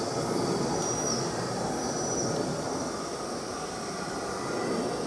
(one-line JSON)
{"title": "Vila Santos, São Paulo - State of São Paulo, Brazil - Howler Monkeys and Cicadas", "date": "2016-12-02 13:36:00", "description": "Howler monkeys at distance and cicadas.", "latitude": "-23.45", "longitude": "-46.64", "altitude": "844", "timezone": "GMT+1"}